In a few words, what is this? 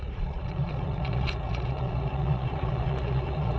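bike riding noise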